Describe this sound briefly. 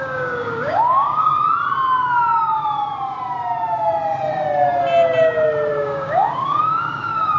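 Convoy vehicle siren wailing over traffic rumble.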